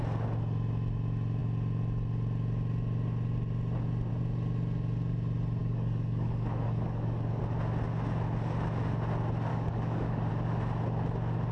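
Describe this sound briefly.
Motorcycle engine running at a steady cruise, its pitch holding even, under rushing wind and road noise that swells briefly a few times.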